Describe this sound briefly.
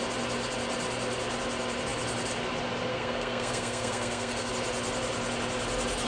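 Light scraping and rubbing of a manicure tool on fingernails, in short spells, with a few small clicks of tools, over a steady low hum.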